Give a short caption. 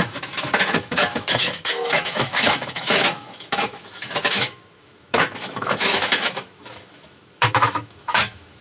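Objects being handled close up: irregular bursts of rustling and clattering, with sharp single clicks in between.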